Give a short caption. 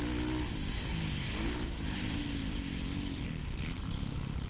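Kawasaki KX450F motocross bike's 450 cc single-cylinder four-stroke engine at race pace, heard close up from on the bike, revving up hard and dropping off again and again through corners and down straights.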